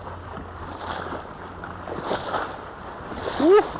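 Strong gusty wind on the microphone and choppy waves splashing against the bank in a storm. Near the end, a short voiced exclamation rises and falls in pitch and stands out as the loudest sound.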